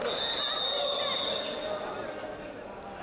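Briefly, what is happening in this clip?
Voices calling out in a large hall during a wrestling bout, with thuds of wrestlers' bodies and feet on the mat.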